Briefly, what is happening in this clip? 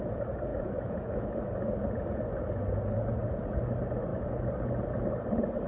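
Steady low hum of running machinery.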